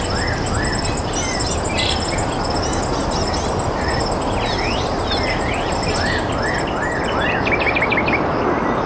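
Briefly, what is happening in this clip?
Small birds chirping in clusters of short, quick calls that fall in pitch, over a steady background hiss.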